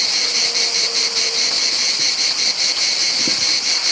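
Steady chorus of insects, a high, even chirring that pulses several times a second.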